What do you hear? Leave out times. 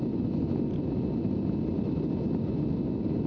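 Steady cabin noise inside an Airbus A320-214 in flight, heard from a window seat over the wing: a constant rush of airflow with the drone of its CFM56 engines.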